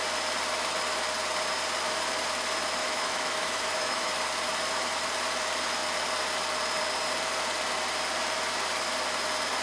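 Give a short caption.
Steady mechanical whir and hiss of a home-movie film projector running, with two steady tones in it, a low hum and a high whine.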